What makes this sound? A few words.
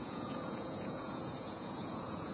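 crow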